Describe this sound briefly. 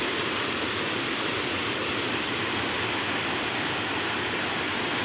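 Water pouring steadily over a low concrete dam and churning into white water below: an even, unbroken rushing.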